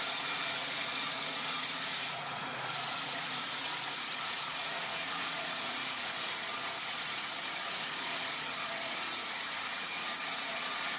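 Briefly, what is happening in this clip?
Lägler Hummel drum floor sander running steadily, its drum sanding across rift red oak floorboards.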